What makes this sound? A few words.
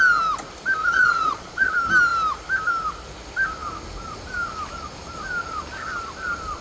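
bird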